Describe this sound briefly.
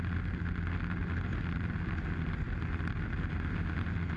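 Arctic Cat snowmobile running at a steady cruising speed.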